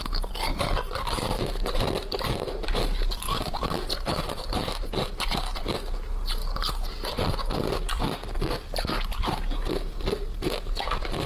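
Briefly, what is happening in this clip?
Hard ice being bitten and chewed close to a clip-on microphone.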